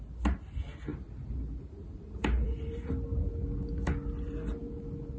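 Kitchen knife slicing through a log of soft cookie dough and tapping the marble countertop beneath: several faint, sharp clicks, one every second or two.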